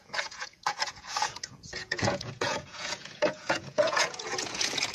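A rusty metal rod scraping mud out of a metal money box over a tub of water, in irregular scrapes with a few sharp knocks of metal on metal.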